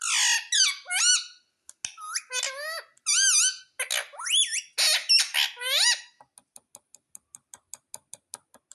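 Rose-ringed parakeet calling in shrill, quick squawks and chatter that bend up and down in pitch, several in a row. About six seconds in, the calls give way to a run of quick, even clicks, about five a second.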